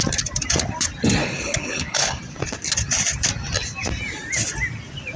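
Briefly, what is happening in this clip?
Hands digging and groping in sand under shallow seawater: irregular splashing and sloshing with many sharp clicks.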